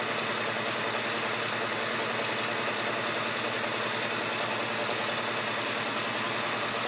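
Cooling fans of powered-up Crown MacroTech 9000i power amplifiers running, a steady rush of air with a low hum underneath.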